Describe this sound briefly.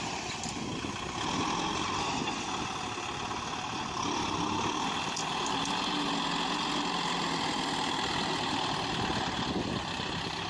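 Kubota M6040SU tractor's four-cylinder diesel engine running while the tractor shoves loose soil with its blade.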